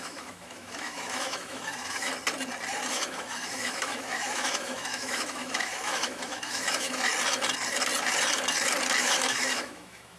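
3D-printed plastic Scotch yoke mechanism turned by hand: the plastic parts make a continuous clicking, scraping clatter as the wheel's pin drives the slotted slider and arms back and forth. It stops suddenly about nine and a half seconds in.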